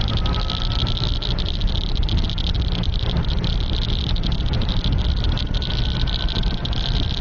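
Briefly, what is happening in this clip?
Steady wind noise and engine running from a maxi-scooter on the move, heard through an action camera's microphone that is covered with tape, which adds a constant crackly clicking. The engine pitch rises faintly a few times.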